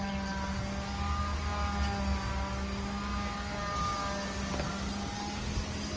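A steady low hum with a faint rumble beneath it and short faint tones scattered above.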